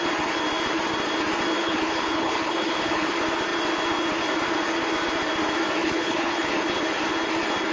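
Bandsaw running steadily as its blade cuts a series of shallow slots into a block of HDPE plastic.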